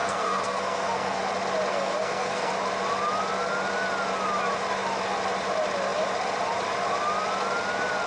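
Emergency-vehicle siren wailing, its pitch rising for about two seconds and falling for about two, over steady road and engine noise.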